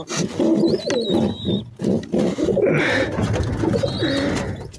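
Pigeons cooing at close range, several low coos in separate phrases, with a faint high wavering call now and then.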